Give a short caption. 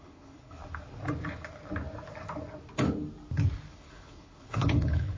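Wet, soapy laundry being squeezed through the rollers of a vintage Hoover washing machine's wringer: irregular clicks, creaks and squelches.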